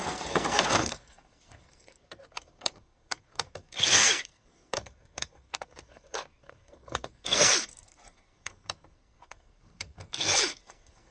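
Cordless drill-driver run in three short bursts about three seconds apart, its motor whine rising and falling each time as it drives out screws from an LCD panel's sheet-metal frame. It opens with about a second of loud scraping noise, and small clicks and taps of handling fall between the bursts.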